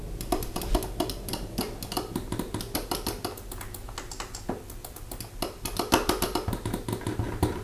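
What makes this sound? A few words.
computer mouse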